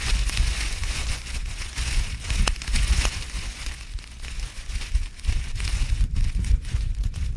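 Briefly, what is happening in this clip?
Strong wind buffeting the microphone in gusts, with a gritty hiss of wind-blown ice crystals and snow.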